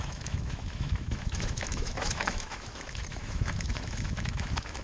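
Wind buffeting a helmet-mounted camera's microphone as a mountain bike descends a loose, rocky dirt trail at speed, with many quick clicks and knocks from the tyres over stones and the bike rattling.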